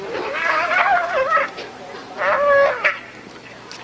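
A downed roping calf bawling twice: a long, wavering call and then a shorter one.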